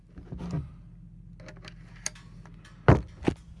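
A few sharp clicks and knocks from a lens and a DSLR camera body being handled and fitted together, the loudest two close together near the end, over a steady low hum.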